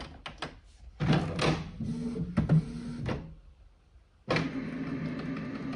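Canon inkjet all-in-one printer at work. It gives a string of clicks, then a motor whir with sharp clicks for about two seconds. After a short near-quiet pause it starts again about four seconds in with a steady, even mechanical whir as it runs its print mechanism.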